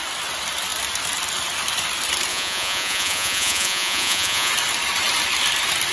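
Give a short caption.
H0-scale model freight trains rolling on the layout's track, including a PIKO Vectron locomotive hauling Märklin container wagons: a steady rolling hiss of the small wheels on the rails, with faint clicks.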